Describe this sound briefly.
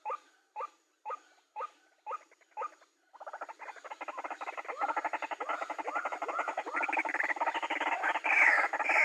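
White-breasted waterhen calls.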